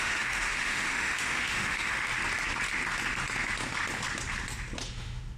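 Audience applauding, a dense patter of many hands clapping that dies away about five seconds in.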